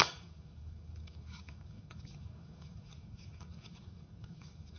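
Playing cards handled in the hands: one sharp snap of the cards just after the start, then faint clicks and rustles as they are worked.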